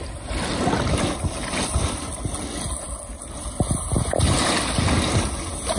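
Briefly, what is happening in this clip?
Small waves lapping against the hull of a small boat.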